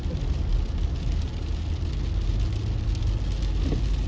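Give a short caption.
Steady low rumble of a car driving on a wet freeway, heard from inside the cabin, with freezing rain pattering on the windshield and a few faint ticks of drops.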